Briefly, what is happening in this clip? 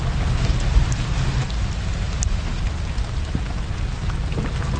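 Steady rain falling, with scattered sharp drop ticks and a low rumble underneath.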